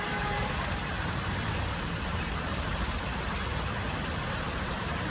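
Steady city traffic noise with a heavy low rumble.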